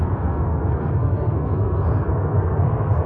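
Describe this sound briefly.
Boeing 737-800's CFM56 jet engines running at taxi power, a steady low rumble with a hiss over it, heard from a distance.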